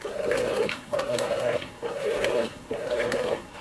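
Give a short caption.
Electrolux LWI13 top-load washing machine agitating a load of towels in water.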